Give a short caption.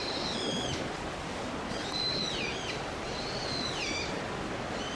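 Wild songbirds calling.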